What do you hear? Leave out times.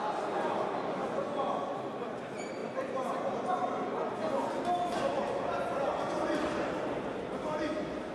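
Spectators at a boxing match shouting and calling out over one another, echoing in a large hall, with a few sharp knocks among the voices.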